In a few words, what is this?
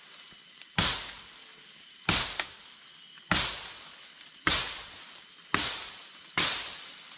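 machete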